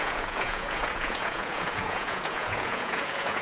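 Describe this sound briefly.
Football crowd applauding, with individual hand claps standing out sharply from a steady wash of clapping.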